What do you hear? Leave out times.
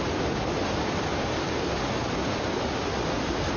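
River in flood after torrential rain, its muddy water rushing down a concrete-block channel and pouring over a low weir. It makes a steady, unbroken rush of water.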